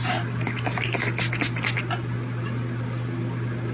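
A run of faint, short clicks and taps from a bottle of L'Oréal Infallible setting spray being handled, mostly in the first two seconds.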